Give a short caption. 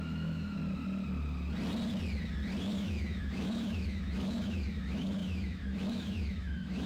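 Triumph Tiger 800 XR's three-cylinder engine breathing through an Arrow aftermarket exhaust. It idles.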